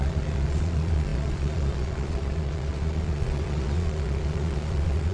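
Cummins ISM inline-six diesel of a Neoplan AN440 transit bus cruising steadily at about 68 mph, heard inside the cabin: a deep, even rumble mixed with road noise and a few faint steady whining tones.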